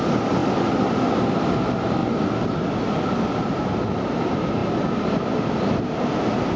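Seibu 30000 series electric train running alongside the platform as it slows into the station: a steady rumble of wheels and running gear with a steady high tone above it.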